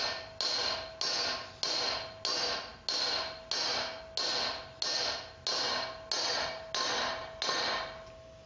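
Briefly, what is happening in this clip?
Steady hammer blows on an old bearing race used as a driver, seating a new wheel bearing race into a semi truck steer-axle hub.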